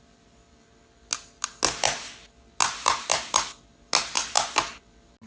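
Three quick runs of about four sharp taps on a hard object, each tap a quarter second or so apart.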